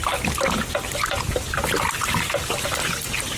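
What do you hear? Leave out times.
A whole fish goes into hot oil in a wok and deep-fries with a loud, steady sizzle.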